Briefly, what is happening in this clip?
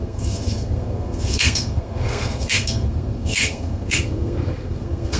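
Scissors cutting a thick lock of hair, with about five crisp snips at uneven intervals.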